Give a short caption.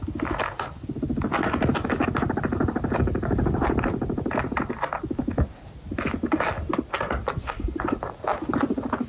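Guinea pig purring while being stroked.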